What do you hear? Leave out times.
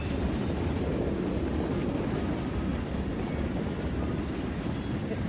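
Freight train of covered hopper cars rolling steadily past, a continuous rumble of steel wheels on the rails.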